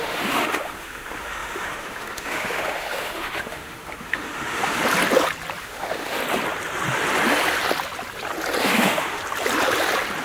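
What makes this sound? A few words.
sea waves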